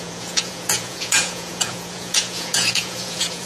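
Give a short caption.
Metal spoon stirring and tossing a chopped tomato salad in a bowl.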